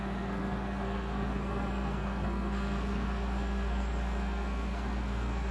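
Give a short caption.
1973 John Deere 450B crawler dozer's freshly rebuilt diesel engine running steadily while the dozer pushes dirt with its blade, on its first test run after an in-frame overhaul.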